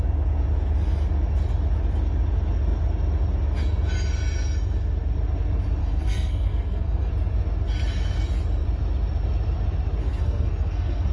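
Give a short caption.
Union Pacific diesel freight locomotives and cars passing close by with a loud, steady low rumble. Short bursts of high wheel squeal break in several times.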